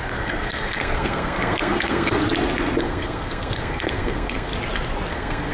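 A weaning kitten eating from a shallow bowl: quick, irregular wet clicks of its mouth and tongue, thickest in the first four seconds and thinning out after.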